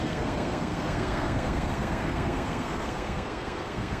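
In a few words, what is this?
ocean waves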